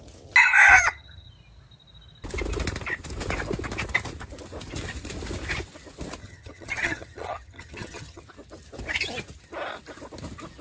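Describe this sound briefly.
Red junglefowl rooster.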